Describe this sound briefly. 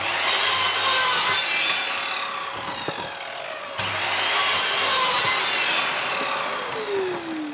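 A sliding mitre saw cutting scrap wood, with a vacuum hooked to its dust port.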